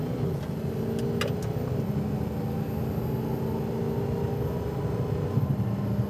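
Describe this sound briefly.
2005 Ford Excursion's 6.0-litre Power Stroke turbo-diesel V8 pulling at highway speed, heard from inside the cab over tyre and road rumble.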